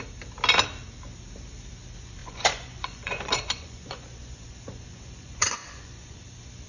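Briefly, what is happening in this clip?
Pneumatic air hammer rattling against a truck driveshaft yoke to drive out the bearing cup of a rusted universal joint.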